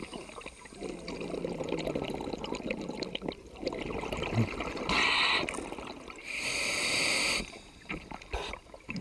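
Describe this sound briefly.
Scuba diver breathing through a regulator underwater, heard on the camera.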